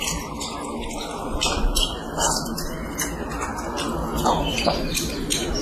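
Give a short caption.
Fingers mixing rice with curry and dal on steel plates, with chewing: many soft, scattered clicks and small wet squelches.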